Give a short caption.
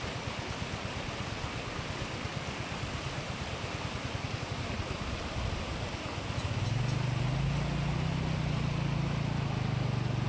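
Floodwater pouring over a road embankment in a loud, steady rush.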